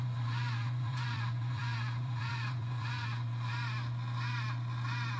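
X570 motherboard chipset fan making a grinding noise: a steady low hum under a rough, warbling grind that swells and fades about twice a second. The grinding comes from the small fan's worn-out bearings.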